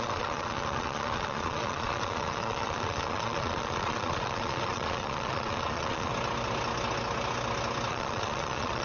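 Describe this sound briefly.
Volvo 9500 coach's diesel engine idling steadily, heard close up at the open rear engine bay, with an even clatter and hum that never changes speed.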